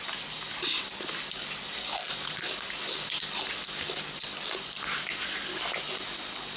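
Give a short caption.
Two people eating rice and chicken leg pieces by hand.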